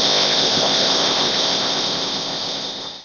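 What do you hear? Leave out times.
A shallow creek bubbling over rocks.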